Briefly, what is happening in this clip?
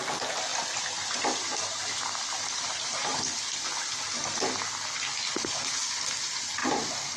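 Suji kachoris deep-frying in hot oil in a shallow pan, done golden brown on both sides: a steady sizzle with scattered crackles and light clicks as they are lifted out with a slotted spoon.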